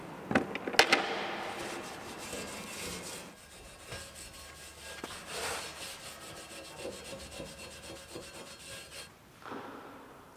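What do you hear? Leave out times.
Hand-work noises: irregular scraping and rubbing with knocks.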